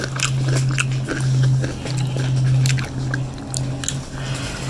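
Close-up eating sounds: biting into and chewing pizza topped with a Flaming Hot Doritos chip, with scattered crunches and mouth clicks. A steady low hum runs underneath.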